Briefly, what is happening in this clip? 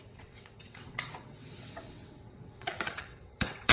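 Kitchen handling sounds: a few sharp clicks and knocks.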